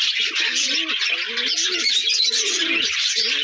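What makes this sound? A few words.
pigeon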